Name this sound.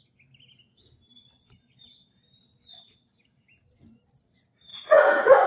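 dog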